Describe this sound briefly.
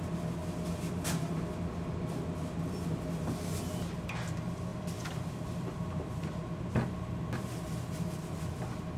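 Commercial planetary stand mixer with its steel bowl: several metal clinks and knocks as the bowl is handled.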